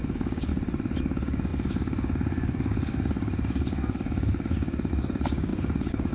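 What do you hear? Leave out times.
Steady low mechanical whirring with a rapid, even pulse, like a small motor running.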